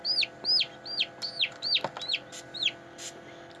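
Hatching chick peeping from its pipped egg in an incubator: a run of about eight short, high peeps, roughly two a second, each rising then falling in pitch.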